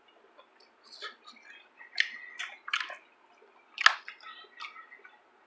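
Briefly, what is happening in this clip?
Someone eating rice by hand: soft chewing and lip smacks with fingers working rice on a plate, heard as scattered short wet clicks and smacks, a few of them sharper.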